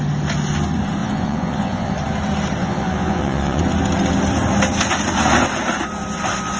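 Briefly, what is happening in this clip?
ASV compact track loader running a forestry mulcher head under load: the diesel and mulcher drum run steadily, with louder grinding surges as the spinning head chews into brush and trees.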